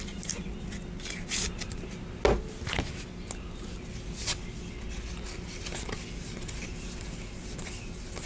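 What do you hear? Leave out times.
Trading cards handled and slid through a stack by hand, giving small scattered clicks and rustles.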